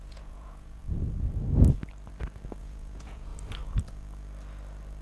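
Two short spells of low rumble, the second ending in a sharp knock about one and a half seconds in, followed by a few light clicks of a computer mouse and keyboard over a faint steady hum.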